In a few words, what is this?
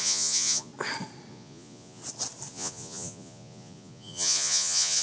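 spray can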